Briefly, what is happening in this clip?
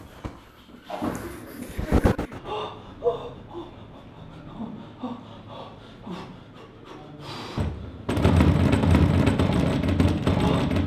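Thuds and knocks as on a door, mixed with a voice.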